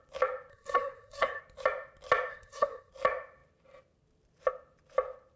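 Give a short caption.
Chef's knife slicing a shallot on a wooden cutting board.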